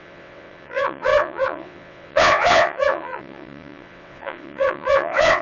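Small dog barking in short, high barks: three quick barks about a second in, a louder run of barks a moment later trailing off into lower whines, then three more barks near the end.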